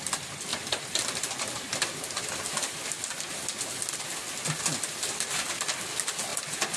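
Hailstorm with heavy rain: a dense hiss full of sharp ticks as hailstones pelt down and bounce.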